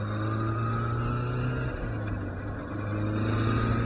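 1981 Kawasaki KZ550's air-cooled inline-four engine running under way, a steady low drone with a faint whine rising slowly above it. The engine note drops out briefly a little past halfway, then comes back louder.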